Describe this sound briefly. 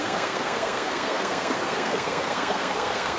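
Small rocky forest stream running steadily, its water splashing over stones and down a low cascade.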